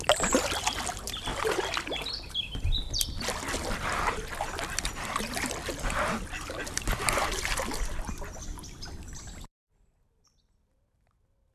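Inflatable kayak paddled along a canal: paddle blades splashing and water trickling and dripping off them in an uneven rhythm. The sound cuts off suddenly to silence about nine and a half seconds in.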